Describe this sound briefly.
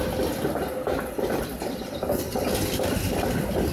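Tatra T3 trams running through a street-tram junction.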